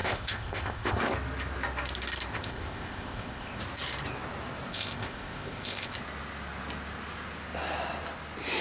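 Hand socket ratchet wrench clicking in short, irregular bursts with pauses between, as bolts clamping glued stone pieces are snugged up a fraction at a time.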